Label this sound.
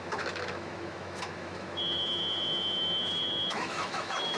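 warning buzzer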